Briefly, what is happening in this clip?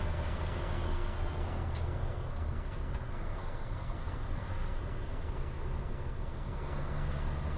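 Heavy rotator tow truck's diesel engine running steadily under way, with road noise, heard from inside the cab.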